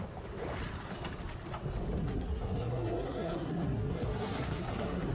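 Wind buffeting the microphone over a Suzuki outboard motor running in gear, with water churning and splashing at the stern.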